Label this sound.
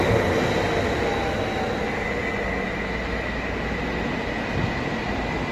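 electric train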